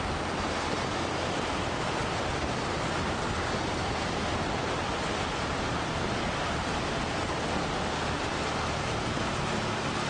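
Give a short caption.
Motorbike riding along at steady speed: wind rushing over the microphone with the bike's engine humming underneath.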